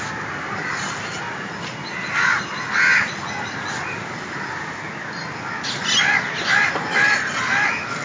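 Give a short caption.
Birds calling in repeated short calls over a steady low background.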